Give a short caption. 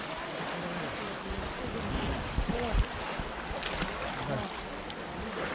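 Muddy pond water sloshing and splashing as several people wade through it plunging bamboo fishing cages. Wind rumbles on the microphone.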